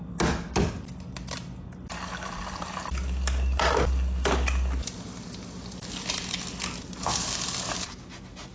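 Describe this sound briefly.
Kitchen cooking sounds.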